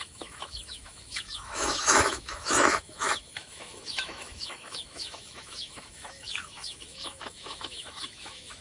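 Noodles slurped in two loud pulls around one and a half to two and a half seconds in, then chewing with many small wet clicks and smacks.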